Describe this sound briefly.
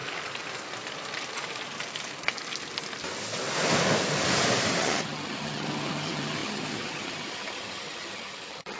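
Muddy water splashing and surging as a 2020 Land Rover Defender P300 wades through a flooded ditch, its inline four-cylinder petrol engine running underneath.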